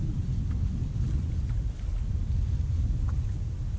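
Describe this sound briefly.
Strong wind buffeting the microphone, a steady low rumble throughout.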